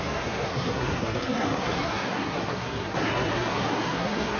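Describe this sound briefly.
Steady rush of sea surf and wind on an exposed rocky shore, with wind buffeting the microphone.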